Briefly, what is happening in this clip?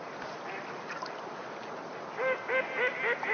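Bird calls over a steady low hiss: a few short calls.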